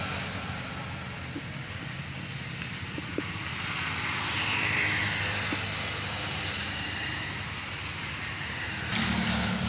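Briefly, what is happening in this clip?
Motorcycles passing one after another on a wet road, the engine and tyre hiss of each swelling and fading.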